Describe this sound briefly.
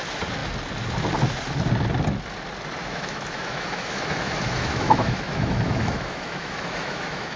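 Heavy rain beating on a car's windshield and roof, heard from inside the car, over a steady rush of floodwater.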